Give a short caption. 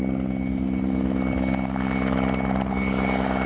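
Mil Mi-17 twin-turbine military helicopter flying low past: a rotor beat with a high turbine whine.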